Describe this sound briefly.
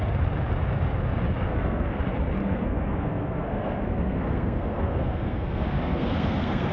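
F-16 Fighting Falcon single-engine jet fighters at high power on the runway for takeoff, giving a loud, steady jet noise that carries on without a break.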